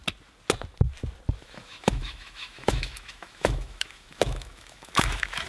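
Axe chopping into a dead cedar trunk: about ten sharp, irregular knocks of the blade biting the wood. The loudest stroke comes about four and a half seconds in, as a long piece splits away.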